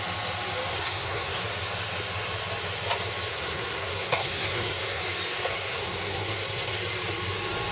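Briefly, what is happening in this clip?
Engine of a modified Land Rover Series off-roader running under load as it crawls up steep slickrock, getting steadily louder as it nears.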